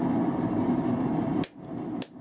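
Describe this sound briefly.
Hand hammer tapping a hot chisel held against red-hot steel on an anvil, cutting the vein lines into a forged steel feather. It strikes in quick runs of blows with a few short pauses.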